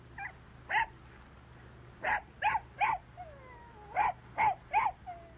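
Puppy yipping: about seven short, high barks in quick groups of two or three, with faint whimpering whines between them.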